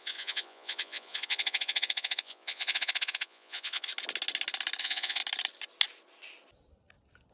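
Hand metal file rasping across the steel teeth of a clamped saw blade in quick, repeated strokes with brief pauses, sharpening the teeth. The filing stops about five and a half seconds in.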